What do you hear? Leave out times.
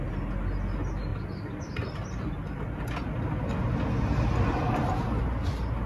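Beko WTK104121A washing machine's drum turning at low speed with the motor humming, swelling and easing in slow waves as the load is tumbled and balanced before the final spin.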